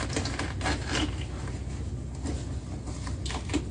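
Outer skin of a loofah gourd being peeled off by hand: faint crackling and tearing, in a cluster of quick crackles in the first second or so and again near the end.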